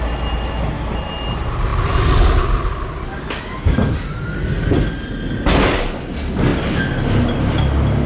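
Heavy truck's diesel engine running, with a high reversing beeper pulsing about once a second that stops about one and a half seconds in. Several sharp hisses and knocks follow, the loudest about five and a half seconds in.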